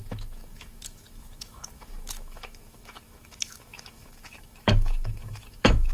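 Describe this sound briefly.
Close-miked eating sounds of chewy tteokbokki rice cakes with melted cheese: steady chewing with many small wet mouth clicks and smacks. A few louder mouth sounds break through.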